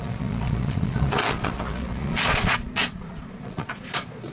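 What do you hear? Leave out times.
Metal parts and tools of a motorcycle rear shock clicking and knocking on a workbench as it is being reassembled.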